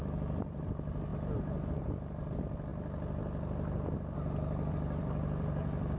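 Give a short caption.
Engine of the vehicle pulling an open wooden wagon, running steadily with a low, even hum.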